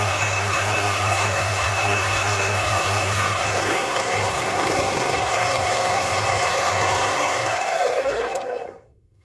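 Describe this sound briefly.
7x14 mini lathe running while turning an aluminium bar with a carbide-insert tool: a steady motor whine over a low hum.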